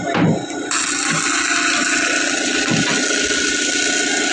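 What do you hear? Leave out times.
Stick welding on steel rebar.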